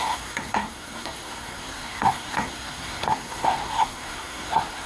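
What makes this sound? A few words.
spoon stirring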